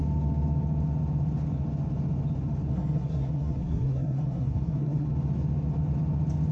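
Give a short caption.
Inside a NABI 45C-LFW city bus under way: steady engine drone and road noise, with a whine that slowly rises and falls in pitch as the bus changes speed. Light rattles and ticks come from the cabin now and then.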